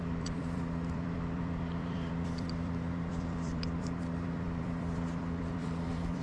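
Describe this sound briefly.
A steady low machine hum with a few fixed pitches, over which faint light ticks and rubs come and go as a small injector part is wiped clean and handled.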